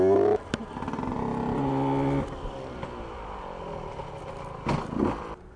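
Supermoto motorcycle engine revved hard at the start, then running on with its pitch sinking slowly and growing quieter.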